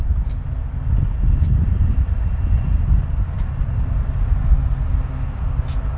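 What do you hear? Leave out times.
BNSF coal train running by: a steady diesel locomotive drone and heavy rolling rumble, with a few faint ticks and wind buffeting the microphone.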